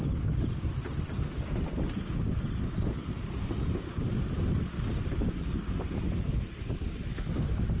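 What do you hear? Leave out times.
Wind buffeting the microphone of a camera on a moving bicycle, a gusty low rumble that rises and falls throughout.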